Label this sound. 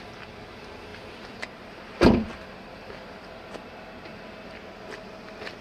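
car door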